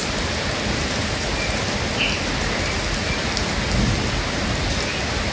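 Steady hiss of rain falling, with a few faint short chirps from a bird.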